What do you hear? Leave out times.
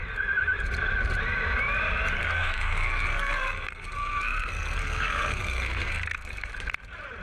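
Onboard sound of a Traxxas RC car driving hard over pavement and snow: its motor and gears whine, rising and falling in pitch with the throttle, over heavy tyre and wind rumble.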